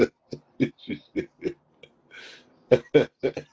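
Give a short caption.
A man laughing hard in a long fit.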